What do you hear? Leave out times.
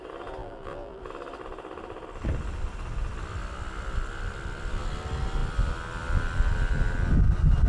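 Modified Yamaha V80 two-stroke moped engine, fitted with a Kawasaki Ninja R cylinder block and head, being ridden hard. Its pitch climbs.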